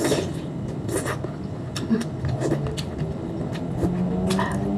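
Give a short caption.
Close-up eating sounds of green mussels in Padang sauce being sucked from their shells and chewed: many small mouth clicks and smacks, with about four louder slurps spread through.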